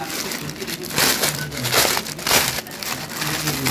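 Rustling and crinkling of lightweight suit fabric being handled and moved about, in several short rustles.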